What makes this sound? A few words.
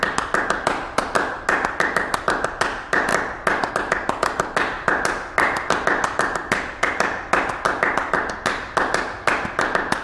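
clapping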